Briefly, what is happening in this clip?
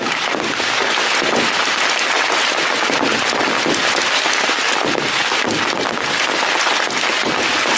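Steady rain with a dense patter of drops.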